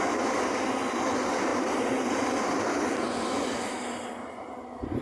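Class 376 Electrostar electric multiple unit running past close alongside the platform: a steady rush of wheel and motor noise that dies away over the last two seconds.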